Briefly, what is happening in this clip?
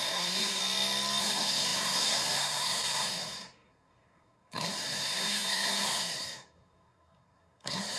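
Rewound 6-volt Ford Model A horn, its motor-driven diaphragm sounding three blasts as it is tested on the bench: the rewound fields work. Each blast rises in pitch as the motor spins up and falls as it cuts off.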